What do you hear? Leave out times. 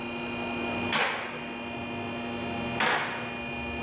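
Forward two-post vehicle lift going up.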